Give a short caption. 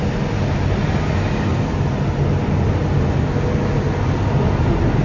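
A car being driven.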